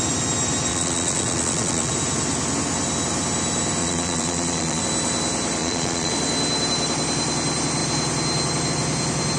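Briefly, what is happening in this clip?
Candy washing machine on its final spin: the drum spinning steadily, with a high motor whine that slowly climbs in pitch as it speeds up.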